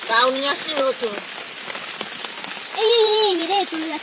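Steady hiss of rain falling on shallow running water. Through it, human voices call out twice, briefly near the start and louder near the end.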